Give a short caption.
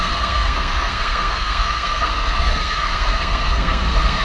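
Steady rush of water along the hulls of a small Maricat 4.3 catamaran under sail at about 20 km/h, with wind buffeting the microphone in an uneven low rumble.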